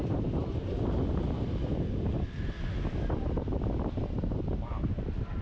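Wind buffeting the camera's microphone: a loud, steady, low rumbling rush.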